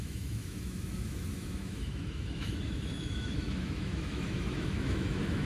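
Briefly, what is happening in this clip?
ALCO S4 diesel switcher's engine running as it approaches at the head of a loaded coal train, growing steadily louder.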